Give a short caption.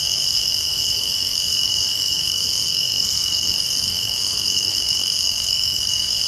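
Steady chorus of crickets and other insects: a continuous high trill at two pitches, faint and unchanging.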